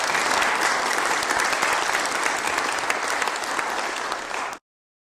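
Audience applauding, a dense, steady clapping of many hands that cuts off abruptly near the end.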